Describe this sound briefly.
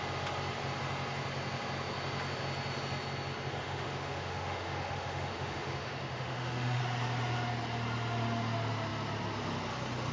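Caterpillar forklift's engine idling steadily.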